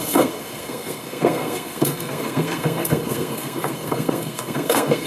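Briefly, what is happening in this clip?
Benchtop drill press running with a steady hum while a bit drills into a wooden plate, with several sharp knocks scattered through.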